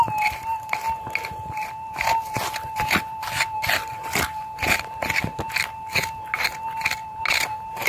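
A hand tool scraping and raking rocky gravel and dirt in a crevice, in quick crunching strokes about three a second. Under it runs the steady tone of a Minelab Gold Monster metal detector left switched on.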